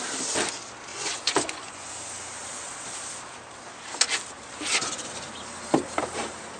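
Cardboard scraping and rustling as a framed solar panel is slid out of its cardboard box, with several sharp knocks as the panel is handled and set down.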